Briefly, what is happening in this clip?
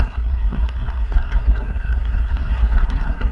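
Mountain bike running down a dirt singletrack: a steady rushing of wind on the microphone and tyres on dirt, with the bike rattling and a few sharp knocks along the way.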